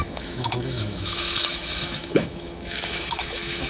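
Two quick double clicks, one about a second in and one near the end, over a faint steady hum.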